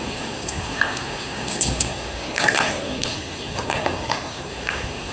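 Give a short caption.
Scattered sharp clicks and light taps, a dozen or so at uneven intervals.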